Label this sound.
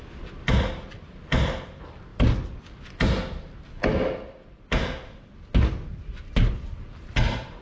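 hammering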